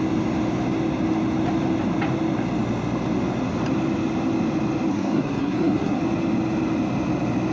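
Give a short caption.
JCB 3DX backhoe loader's four-cylinder diesel engine running under load while the backhoe arm digs soil.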